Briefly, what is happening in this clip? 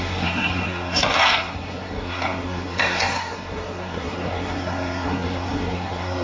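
Wrench and drain bolt clinking now and then as the oil drain bolt is worked loose on a KTM motorcycle's engine, the first step of an oil change. A steady low workshop hum runs underneath.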